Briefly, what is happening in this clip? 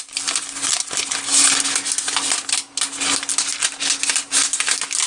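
Thin plastic protective film crinkling and rustling as it is peeled off a tablet and handled, with many small clicks and taps.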